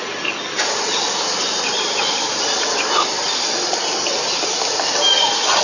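Forest ambience: a faint, steady hiss of insects, with a few short, faint chirps.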